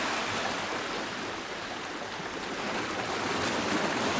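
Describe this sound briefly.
Sea surf breaking and washing over rocks.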